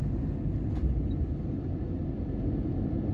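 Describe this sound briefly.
Steady low cabin noise of an Airbus A320 in flight: engine and airflow noise heard from inside the passenger cabin, with a few faint clicks.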